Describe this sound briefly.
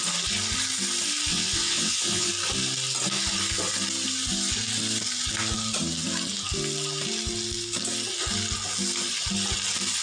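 Cubed potatoes sizzling steadily in hot oil in a metal kadai, with the scrapes and clicks of a flat metal spatula stirring them.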